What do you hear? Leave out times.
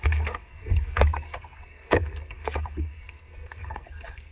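Sea water lapping, sloshing and slapping against a surfboard right at the waterline as the surfer paddles with his hands, many irregular splashes over a steady low rumble.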